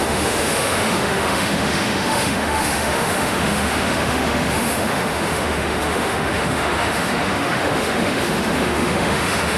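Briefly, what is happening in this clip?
Freight train cars rolling past close by, a steady, loud noise of steel wheels running over the rails.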